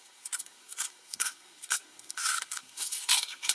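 Lipstick tubes and their plastic caps being handled: an irregular run of short, sharp clicks and taps with a few brief scrapes, as caps are pushed onto tubes and tubes are set down.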